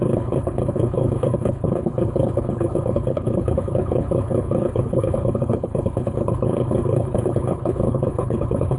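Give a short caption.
1973 Johnson 50 hp two-cylinder two-stroke outboard motor running steadily just after a choked start, out of the water on a garden hose.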